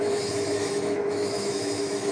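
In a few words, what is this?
wood lathe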